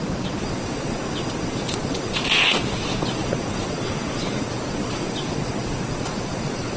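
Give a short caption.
Siamese kitten batting and rolling a wax candle on a tatami mat: scattered light taps and rustles over a steady hiss.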